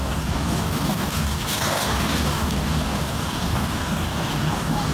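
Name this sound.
cast net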